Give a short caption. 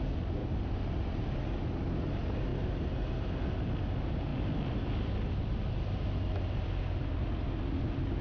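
Motorcycle engine running steadily while riding, under heavy wind rush on the microphone.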